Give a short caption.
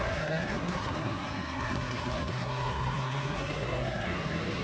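Two-stroke racing kart engine recorded onboard, its pitch rising and falling again and again as it revs out on the straights and drops off into the corners.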